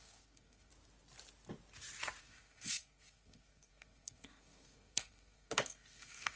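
A fine-liner pen scratching lightly on paper, then scattered sharp clicks and taps as the pen is capped and set down on the desk; the loudest click comes about two and a half seconds in.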